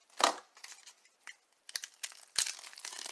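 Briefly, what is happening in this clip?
Clear plastic shrink-wrap of a trading-card pack crinkling and tearing as it is handled and opened. Scattered sharp clicks and taps come first.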